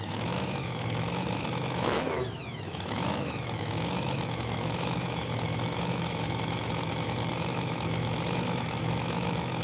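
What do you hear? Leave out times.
Nostalgia funny car's drag racing engine idling with a lumpy, pulsing rhythm.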